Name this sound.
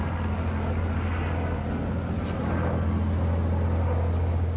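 engine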